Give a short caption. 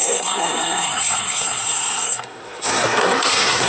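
Milwaukee Fuel cordless impact wrench running on a 13 mm sway bar link nut that is being counterheld with a wrench, loosening it against spring tension in the sway bar.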